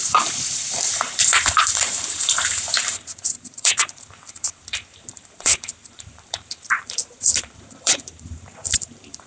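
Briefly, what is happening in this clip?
Chopped onion frying in hot mustard oil in a kadai.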